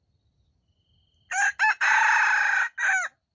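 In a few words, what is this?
rooster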